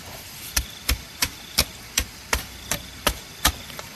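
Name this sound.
hoe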